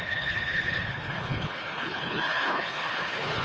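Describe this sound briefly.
Jet airliner engines running, a high whine wavering up and down in pitch over a steady roar.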